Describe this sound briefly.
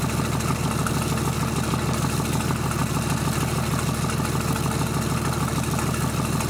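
VM/BMW D190 marine diesel engine running steadily at idle, with water splashing from its outlet hose onto the pavement. The engine runs badly, which the owner puts down to a leaking shaft seal at the front of the injection pump.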